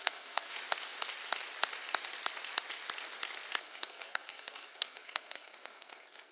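Large audience of students applauding, a dense patter of clapping with a few louder single claps standing out, dying away near the end.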